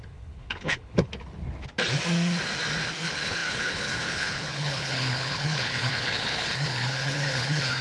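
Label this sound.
drilling machine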